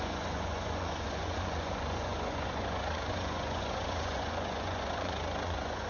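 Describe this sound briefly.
Medical helicopter landing on a rooftop helipad, its turbine engine and rotor running loudly.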